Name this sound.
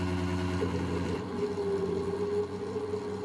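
blender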